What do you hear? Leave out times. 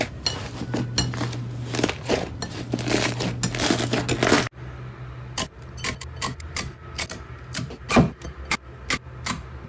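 Slime squeezed and kneaded by hand, giving wet clicking, popping and squelching sounds.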